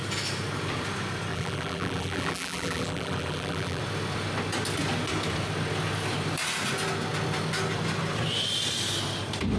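Built-in oven door opened and a metal baking tray of cookies slid out along the oven rack, with a few sharp clicks and metal knocks over a steady low hum.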